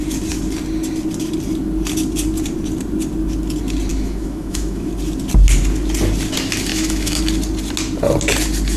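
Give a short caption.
A sheet of paper being folded and creased by hand into a makeshift scoop: scattered soft rustles and crinkles, with one low thump late on.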